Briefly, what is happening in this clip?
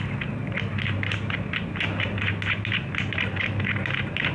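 Threaded metal fitting of a PCP airgun manometer being screwed by hand into the bottom of the chamber block.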